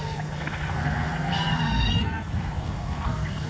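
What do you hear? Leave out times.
Several high-pitched animal calls, bleat-like.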